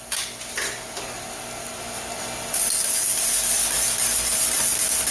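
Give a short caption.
Utensil clicking and scraping irregularly against a stainless steel pot as gelatin powder is stirred into hot soda.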